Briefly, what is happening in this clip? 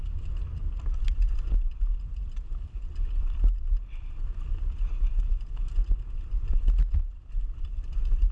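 Mountain bike ridden fast down a dirt trail, heard from a GoPro on the rider: continuous wind buffeting on the microphone and tyre rumble, with scattered knocks and rattles as the bike goes over bumps.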